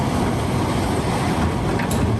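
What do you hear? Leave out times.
Caterpillar 352F hydraulic excavator working close up: its diesel engine and hydraulics run steadily under load as the bucket digs through broken ore and rock. A few faint knocks of rock sound over the machine.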